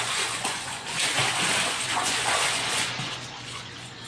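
Pool water splashing and sloshing as a child scrambles onto an inflatable pool float, with one sharp slap about a second in. The splashing dies away over the last second or so.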